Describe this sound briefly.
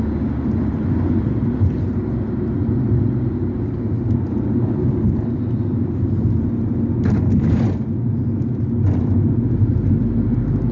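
Ford Transit's engine and road noise heard from inside the cabin while it drives along.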